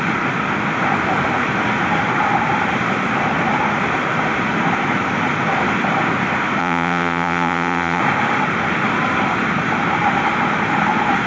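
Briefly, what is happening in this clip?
Steady rush of big whitewater rapids, with the standing wave breaking constantly.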